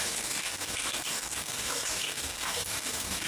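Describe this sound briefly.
Steady rain falling, with many distinct drops ticking and spattering close by over a constant hiss.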